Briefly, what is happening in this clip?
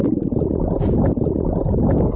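Rushing sea water and wind on the microphone.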